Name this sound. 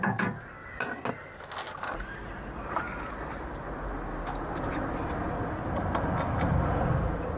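hand tools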